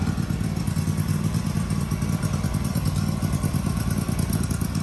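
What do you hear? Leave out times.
Honda GX620 20 hp V-twin engine running steadily at an even speed.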